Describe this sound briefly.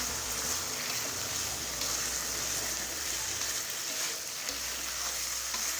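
Salted fish with tomatoes and chillies sizzling in oil in an aluminium wok, stirred steadily with a metal spatula that scrapes against the pan, with a few sharper scrapes.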